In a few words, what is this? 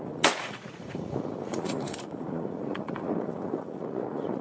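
gunshot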